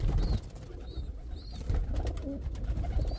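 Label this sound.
pigeon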